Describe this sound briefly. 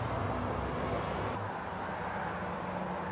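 Steady road traffic noise from cars and trucks passing on a busy road, with low engine hums rising and falling as vehicles go by. The sound changes abruptly a few times.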